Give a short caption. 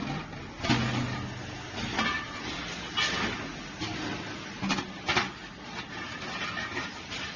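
Steel drum production line machinery running, with irregular metallic clanks and knocks over a steady machine hum.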